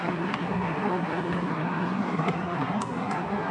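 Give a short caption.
Small ride-on train rolling past on its track.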